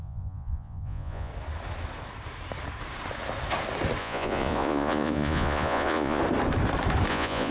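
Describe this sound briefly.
Wind buffeting the camera's microphone while walking across snowy ice.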